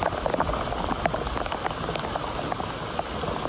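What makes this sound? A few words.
rain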